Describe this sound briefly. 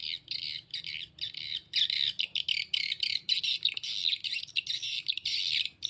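Recorded edible-nest swiftlet calls played through a swiftlet-house tweeter: a fast, unbroken run of short, high chirps. This is the 'tarik' (lure) track on the amplifier's right channel, used to draw swiftlets into a bird house.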